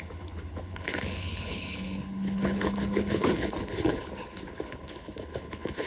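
A knife cutting and scraping through a brown paper package, with the paper crinkling and tearing and scattered sharp clicks. One louder click comes about three and a half seconds in.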